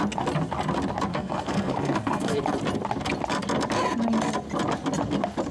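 A horse walking on a gravel track: a rapid, irregular clatter of hooves and rattling tack, mixed with knocking from the jostled camera.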